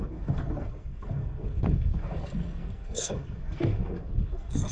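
Steady wind rumble on the microphone aboard a boat, with a few dull knocks. Two short bursts of high buzzing come from a fishing reel's drag giving line to a hooked fish, about three seconds in and again near the end.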